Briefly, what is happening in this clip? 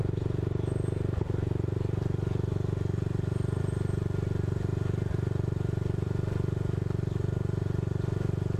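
Yamaha Mio i 125 scooter's single-cylinder engine moving slowly through traffic.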